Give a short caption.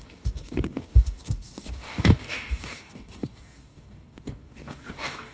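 Scattered metallic clicks, clinks and scrapes of a hand tool and the Duroflex joint being worked into a control-arm end on a steel workbench. The joint is not yet fully seated.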